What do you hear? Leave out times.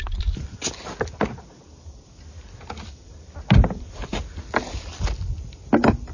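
Hatchet splitting firewood on a stump.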